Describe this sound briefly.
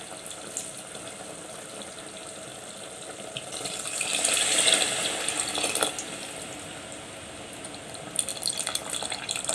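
Tamarind water poured in a thin stream into a steel pot of thick okra and tomato gravy: a soft trickle and splash in two spells.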